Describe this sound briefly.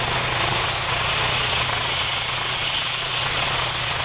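AgustaWestland AW139 helicopter's twin turboshaft engines and rotors running steadily on the ground, with no change in pitch or level.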